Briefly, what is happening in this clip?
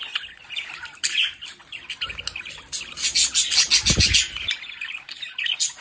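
A small flock of budgerigars chattering, chirping and warbling continuously, with the odd sharper squawk. A few short low thumps break in, the strongest late on.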